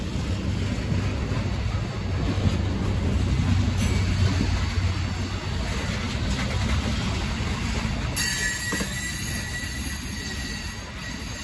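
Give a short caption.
Loaded coal cars of a freight train rolling past, steel wheels rumbling over the rails, with high-pitched wheel squeal coming and going.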